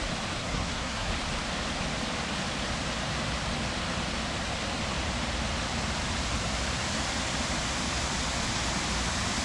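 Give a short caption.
Steady rushing splash of a small garden waterfall falling into a rock-lined pond.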